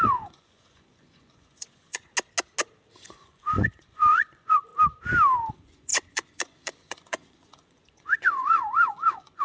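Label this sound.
parrot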